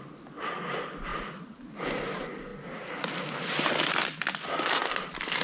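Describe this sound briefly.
Footsteps and rustling through dry grass and brush.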